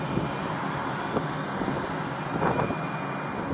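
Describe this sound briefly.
Four General Electric F101 turbofan jet engines of a B-1B Lancer running as it taxis.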